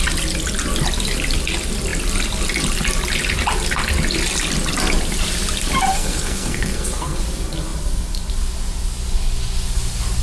Cruz das Almas, BA, Brasil - Na casa do tio
DR-40 Tascam PCM. Som teste na casa do tio ze.